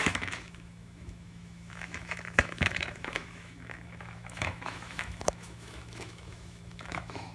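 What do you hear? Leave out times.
Akita puppy mouthing and chewing a hollow red plastic ball: bouts of crinkly, crackling plastic noise with sharp clicks from teeth on the shell, over a steady low hum.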